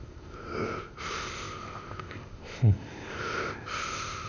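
Soft breathing, drawn in and out in a slow even rhythm of about one breath a second, with one short loud low thump about two and a half seconds in.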